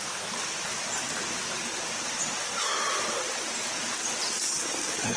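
Mountain stream water running steadily, with a brief rustle about two and a half seconds in and a few short handling knocks and rustles near the end.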